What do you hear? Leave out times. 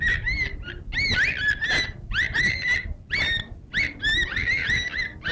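Beluga whale vocalizing.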